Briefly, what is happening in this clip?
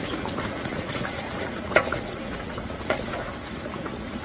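Cooking utensil knocking and clinking against a pot or pan.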